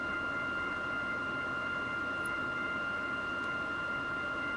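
A steady high-pitched electrical whine of several held tones over a soft, even hiss, with nothing else in it: background noise in the recording.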